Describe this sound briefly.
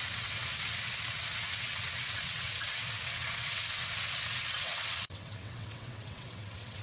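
Cured pork, fish mint roots and green garlic sizzling in a hot wok while being stirred with a spatula.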